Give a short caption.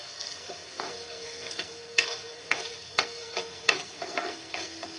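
Spiced masala sizzling and frying in a dark nonstick kadhai while a spoon stirs it, with many small taps and scrapes of the spoon against the pan.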